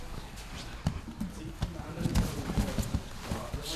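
Grapplers rolling on training mats: irregular thuds, knocks and scuffs of bodies and hands hitting the mat, thickest in the middle, with voices in the background.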